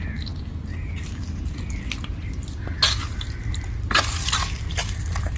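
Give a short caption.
Metal spoon mixing raw boneless chicken pieces into a thick cornflour, egg and sauce marinade in a plastic tub: irregular wet squelches and scrapes of the spoon against the plastic.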